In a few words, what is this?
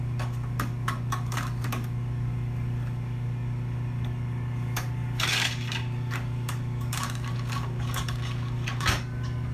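tool handling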